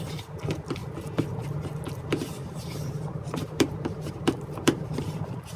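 Silicone spatula stirring and scraping a stiff, crumbly flour batter around a bowl: irregular soft scrapes with a few sharper clicks against the bowl's side, over a steady low hum.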